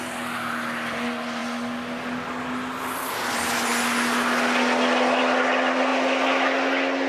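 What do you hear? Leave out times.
BMW M2's turbocharged straight-six pulling hard through a bend.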